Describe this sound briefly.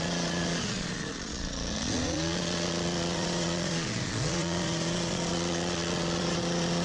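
Stihl KM90R KombiMotor's 4-MIX engine driving an articulating hedge trimmer attachment, revving high and falling back toward idle again and again as the throttle is worked while cutting a hedge.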